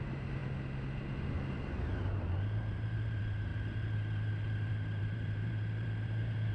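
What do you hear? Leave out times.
Motorcycle engine running steadily as the bike is ridden along a road, with a rush of wind noise underneath. The engine note steps in pitch a few times.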